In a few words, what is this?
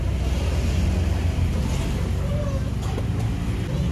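plate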